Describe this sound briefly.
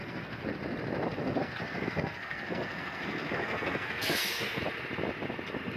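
Knocking, scuffing and rubbing of a hand-held phone being jostled while someone climbs up into the cab of a Tata Signa 5530.S truck.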